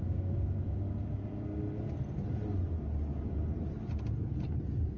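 Maruti Suzuki Alto 800's three-cylinder engine accelerating from low speed while running on CNG, heard from inside the cabin as a steady loud low rumble.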